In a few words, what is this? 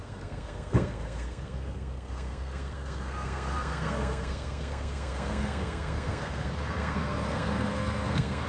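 truck engine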